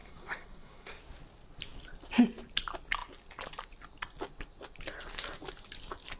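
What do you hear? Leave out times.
The shell of a large raw soy-marinated prawn being cracked and peeled off by hand, close-miked: a dense run of wet crackles and snaps.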